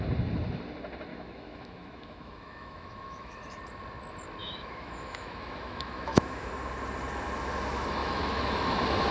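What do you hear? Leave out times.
A Chiltern Railways diesel multiple unit approaches and passes through the station at speed.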